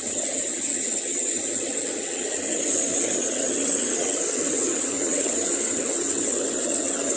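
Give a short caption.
Mountain waterfall and stream rushing steadily over rocks, with a steady high-pitched hiss above it.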